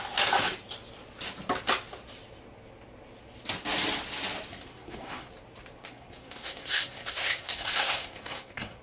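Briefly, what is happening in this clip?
Foil wrappers of Panini Select basketball card packs crinkling and rustling in the hands, in irregular bursts, as the packs are handled and torn open.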